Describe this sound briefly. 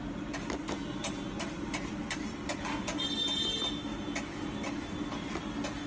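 Metal spatula clinking and scraping against a steel pan of simmering noodles, many sharp knocks, over a steady low hum.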